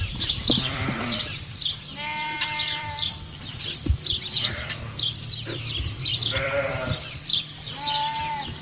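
A flock of sheep bleating faintly: drawn-out calls about one and a half to two and a half seconds in and again several times near the end, over a busy background of shorter, higher calls.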